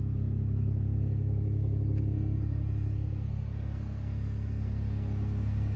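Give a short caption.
Toyota 3.4-litre V6 (5VZ-FE), fully warmed up, idling steadily at about 800–900 rpm through a newly installed Flowmaster FX muffler, heard from beneath the truck beside the exhaust pipes. The freshly welded exhaust shows no leaks.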